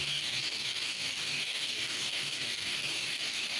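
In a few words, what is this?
hiss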